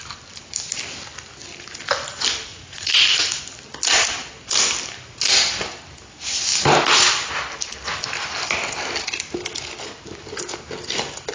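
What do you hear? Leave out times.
Hands squishing, pressing and stretching a large mass of clear slime mixed with orange slime, beads and glitter. It gives irregular sticky crackles and pops, some sharp and loud and coming in clusters, with quieter squelching between.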